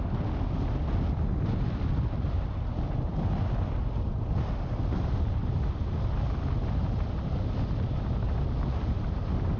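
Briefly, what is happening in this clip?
Wind buffeting the microphone of a moving car, a steady low rumble mixed with road noise.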